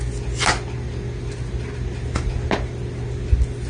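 Tarot cards being handled: a few sharp, separate clicks as cards are drawn from the deck and one is laid down, the loudest about half a second in, over a faint low hum.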